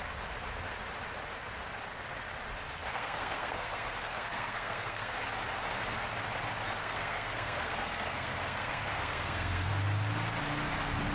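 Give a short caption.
Steady rain falling on bare dirt ground and on a plastic tarp.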